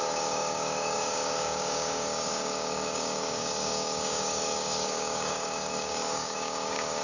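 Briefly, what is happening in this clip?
Air compressor running steadily with a steady hum, under the hiss of a gravity-feed spray gun spraying paint.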